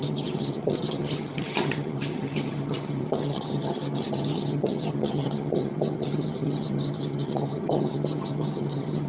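Marker pen writing on a whiteboard: short, irregular squeaks and taps of the felt tip as letters are written, over a faint steady hum.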